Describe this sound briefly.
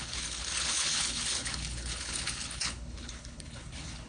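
Intermittent rustling and crinkling of craft material being handled at the workbench, with a few sharp clicks scattered through.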